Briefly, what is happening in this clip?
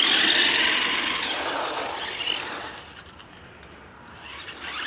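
RedCat electric RC truck driving fast, its motor whining up and down in pitch with the throttle over the rattle of its tyres.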